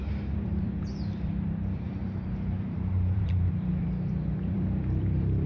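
Steady low engine hum of a motor vehicle running, a little louder in the second half, with a short high chirp about a second in.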